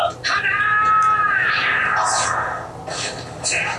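Anime audio playing quietly: a high-pitched voice gives one drawn-out cry about half a second in. It rises and falls in pitch over about a second and a half, followed by fainter short vocal sounds.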